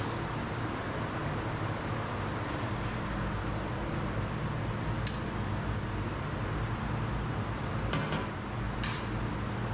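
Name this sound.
pot and spoon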